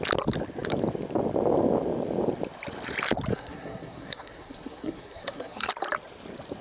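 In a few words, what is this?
water splashing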